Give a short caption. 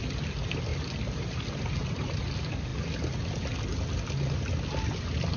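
Water from small waterfalls and fountains spilling and trickling steadily into a garden koi pond, with a low rumble underneath.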